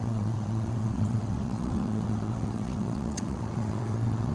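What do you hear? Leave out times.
A steady low mechanical drone, like a motor running, with a tone that wavers slightly in pitch.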